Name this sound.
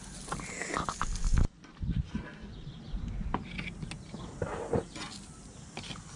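sizzling food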